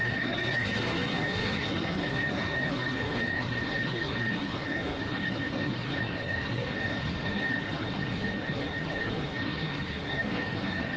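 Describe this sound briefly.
Ship's engine-room machinery running.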